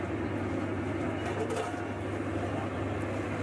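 Steady, loud street background noise of traffic and crowd, with a constant low hum running under it.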